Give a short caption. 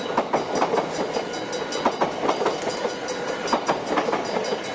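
A double-deck intercity train passes close by.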